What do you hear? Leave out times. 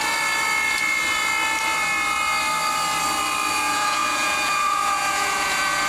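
High-speed water-cooled spindle of a stone-engraving CNC router running without cutting: a steady high whine of several tones that drift slowly in pitch.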